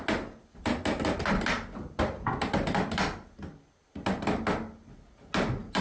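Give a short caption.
Hammer striking wood.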